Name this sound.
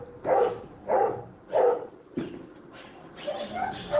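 dog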